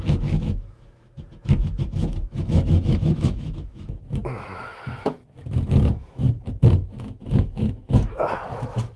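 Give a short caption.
Hand drywall saw sawing through a drywall ceiling.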